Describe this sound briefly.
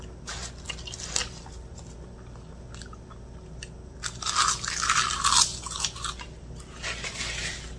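Close-miked eating sounds: a person chewing a mouthful of spicy instant noodles, with small wet clicks of the mouth.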